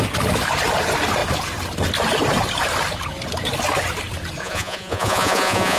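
A large fish thrashing in a water-filled, tarpaulin-lined holding tank, splashing in several bursts, the heaviest near the start and again near the end.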